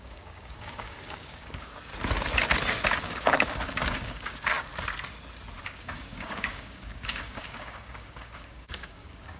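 Downhill mountain bike passing close on a rooty dirt trail: tyres hitting and skidding over roots with the chain and frame rattling, loudest about one and a half to four and a half seconds in, then fading into smaller clatters as it moves away.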